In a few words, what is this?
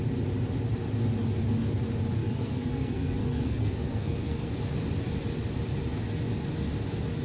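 vehicle engine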